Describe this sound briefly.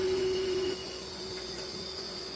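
A steady machine hum with one strong tone gives way to the high, steady whine of a grinding wheel working a cast cylinder sleeve under coolant.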